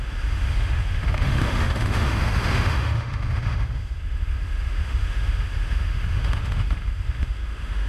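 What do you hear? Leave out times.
Steady drone of a small jump plane's propeller engine heard from inside the cabin.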